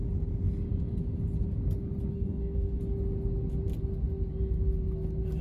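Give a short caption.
Airbus A321 cabin noise on the ground after landing: the jet engines run near idle with a steady whine that drifts slowly lower, over a low rumble of the aircraft rolling along the pavement.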